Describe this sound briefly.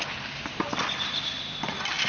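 Tennis rally: rackets striking the ball and the ball bouncing on the court.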